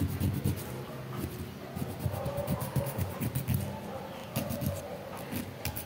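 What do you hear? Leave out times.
A nail file scraping along the edge of a toenail in quick repeated strokes, shaping the nail.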